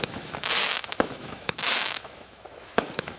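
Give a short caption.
A 238-shot compound fireworks cake firing continuously.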